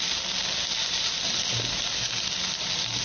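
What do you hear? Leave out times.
Chopped onions sizzling steadily in oil in a non-stick frying pan as they are stirred with a silicone spatula, being sautéed until soft.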